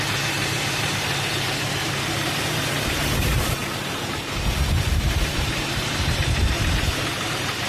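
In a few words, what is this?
car engine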